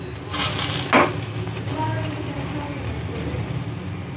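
Oil sizzling on a hot tawa as it is spread with a spoon over a paratha: a louder burst of sizzle about half a second in, ending in a sharp click just after a second, then a faint steady sizzle.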